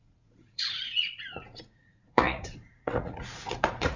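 Packing a fabric lunch bag: a brief high squeak with a gliding pitch about half a second in, then a thunk and a stretch of rustling and knocking as plastic utensil cases and containers are pushed into the bag.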